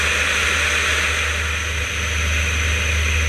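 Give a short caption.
Yak-52's nine-cylinder radial engine and propeller droning steadily in flight, with air rushing past the wing-mounted camera.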